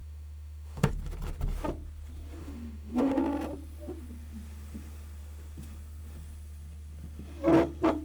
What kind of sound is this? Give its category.
Sound effects > Animals